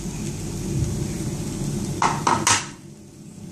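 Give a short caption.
Paratha frying in ghee on a tawa with a low steady sizzle.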